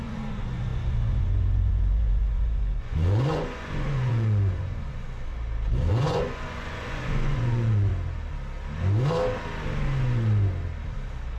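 A 2016 Cadillac CT6's 3.6-litre V6 idling through its exhaust just after a cold start. It is then revved three times, about three seconds apart, each rev climbing and dropping back to idle.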